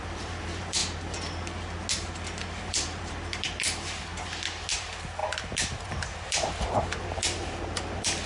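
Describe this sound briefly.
The plastic tabs of a CNC router's cable carrier (drag chain) being pressed shut one after another as the cable is seated: about twenty sharp plastic snaps at irregular intervals.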